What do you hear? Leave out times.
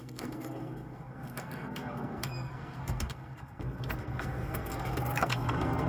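Keys on a lanyard jangling and clicking against a front-door knob and lock as the door is handled and locked, with a steady low hum underneath.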